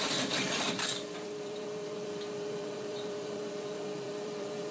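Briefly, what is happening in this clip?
A boom-mounted rotary pick cutter head grinding and crackling into rock over a steady motor whine.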